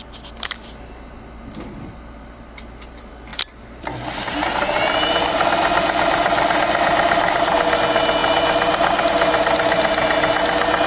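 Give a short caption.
Singer 401A Slant-O-Matic sewing machine stitching fabric in two long steady runs, each speeding up as it starts. Between the runs come a few sharp clicks and knocks.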